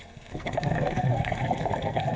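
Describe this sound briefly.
Scuba diver's exhaled bubbles gurgling and rumbling past the microphone underwater, in two long bursts with a quieter gap between them. This is the sound of the diver's breathing cycle.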